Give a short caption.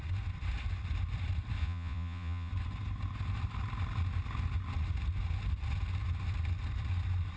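Cruiser motorcycle riding at a steady cruising speed: a loud, steady low rumble of engine and wind rush on the camera's microphone.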